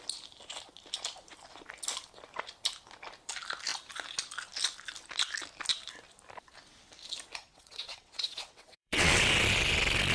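A person eating noisily, face down in a plate of food: a long run of quick, irregular chewing and biting smacks. About eight and a half seconds in it cuts to the steady rush of splashing fountain water.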